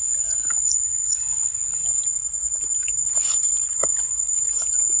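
Macaques chewing and biting into soft yellow fruit, heard as scattered small wet clicks and smacks. A steady high-pitched tone runs underneath.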